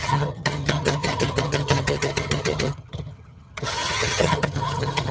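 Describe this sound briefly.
Electric paper shredder's motor running and its cutters crunching through a smartphone, with a fast train of sharp cracking clicks.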